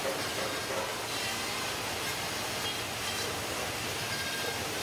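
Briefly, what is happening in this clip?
Fish processing machine and plastic modular conveyor belt running steadily: a continuous mechanical clatter and hum, with faint high squeaks now and then.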